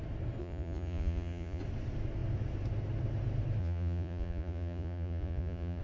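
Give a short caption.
Heavy truck's diesel engine running, a steady low rumble that swells and eases a little as the truck moves at low speed.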